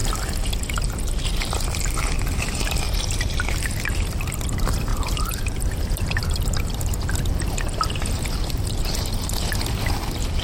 stream below feyssac - dripping KODAMA improvisation
KODAMA improvised recording near a stream below the village of Feyssac